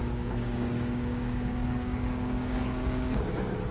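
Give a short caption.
Car engine droning while cruising, over heavy road and wind rumble.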